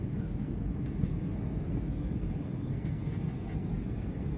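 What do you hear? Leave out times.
Airliner cabin noise on final approach: a steady low rumble of jet engines and rushing air, heard from inside the passenger cabin.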